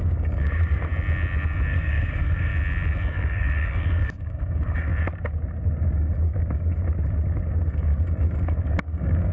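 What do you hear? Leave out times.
Wind buffeting the microphone of a bicycle-mounted action camera at riding speed: a loud, steady low rumble.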